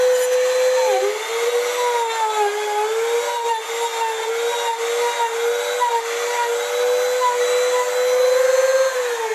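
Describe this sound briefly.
Compact trim router running at full speed with a high steady whine. Its pitch dips and wavers as the bit cuts across a wooden slab in a planing sled.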